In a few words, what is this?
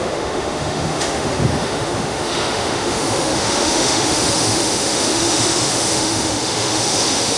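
subway train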